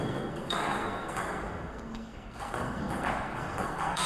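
Table tennis balls bouncing, with sharp, high-ringing pings: one about half a second in and a louder one near the end, with fainter knocks between them.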